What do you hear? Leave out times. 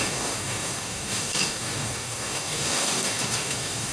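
Pet hedgehog crunching dry kibble: faint, irregular crunches and clicks.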